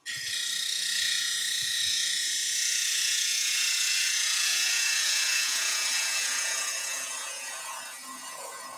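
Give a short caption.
Gouge cutting a spinning wooden blank on a woodturning lathe.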